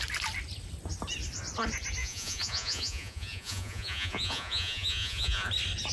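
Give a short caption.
Domestic ducks quacking and calling at intervals, with quick runs of quacks and short pitched calls.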